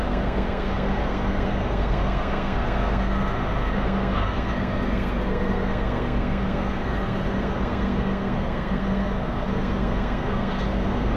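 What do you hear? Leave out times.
An MTR Light Rail Phase III car running, heard from inside the saloon: a steady rumble from the wheels and track, with a steady low hum.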